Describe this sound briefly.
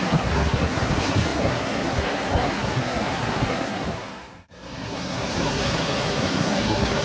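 Heavy surf breaking on a rocky shore: a steady rush of waves and churning water.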